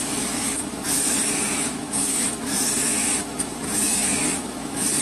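Broad-tip felt marker rubbing back and forth across envelope paper while colouring it in, about six strokes, roughly one a second.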